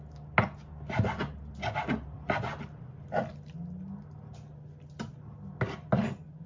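Kitchen knife slicing raw chicken breast on a wooden chopping board. The blade knocks on the board in short, uneven strokes about every half second to second, with a pause past the middle.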